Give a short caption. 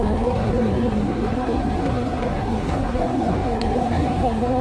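Taxi engine and road noise heard from inside the cabin while driving slowly in town traffic.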